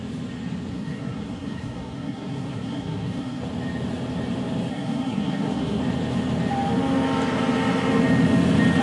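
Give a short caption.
Ride-on scale model locomotive EJ&E 522, a diesel-outline engine pulling a freight train, running toward the listener along the track.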